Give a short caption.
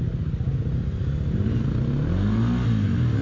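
Dirt bike engines running in a shallow creek crossing.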